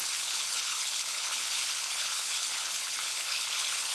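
Crushed ginger and garlic frying in oil with onion-tomato masala in a stainless steel kadai: a steady, low sizzle as the raw smell is cooked off.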